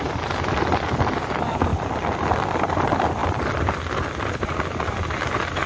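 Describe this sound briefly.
Wind rushing over the microphone with the low rumble of a moving vehicle, a steady noise.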